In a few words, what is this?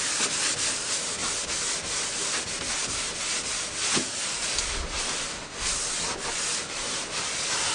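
cloth rubbing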